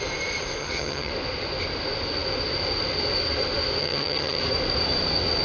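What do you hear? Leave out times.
S200 diesel locomotive hauling a train slowly around a curve, its engine running under a steady high-pitched wheel squeal from the curved track. The train grows gradually louder as it approaches.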